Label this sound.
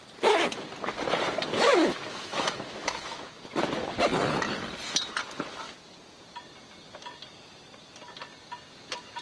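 rustling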